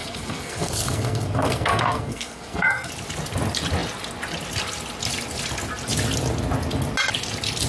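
Tap water running and splashing off non-stick waffle-maker plates as they are rinsed in a stainless steel sink. A few sharp clinks come through the splashing, the sharpest about seven seconds in.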